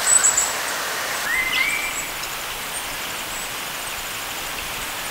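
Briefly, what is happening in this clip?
Bush ambience.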